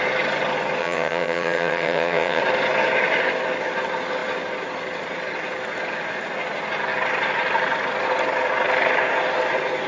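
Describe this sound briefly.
Steady engine drone with a held humming tone.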